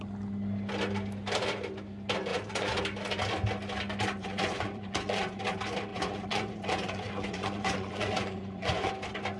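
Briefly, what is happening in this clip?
Front-loading washing machine running a wash: a steady motor hum under water sloshing and balloons knocking and slapping against the tumbling drum.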